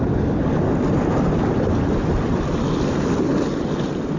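Ocean surf washing steadily on the beach, with wind rumbling on the microphone.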